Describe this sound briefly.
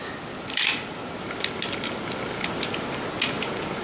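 Plastic airsoft BB speed loader pushed into a magazine, its plunger pressed in a run of irregular sharp clicks as BBs are forced in.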